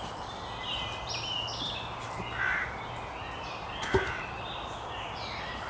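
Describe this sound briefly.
Woodland songbirds chirping and singing.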